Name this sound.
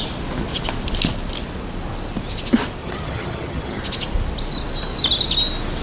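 bird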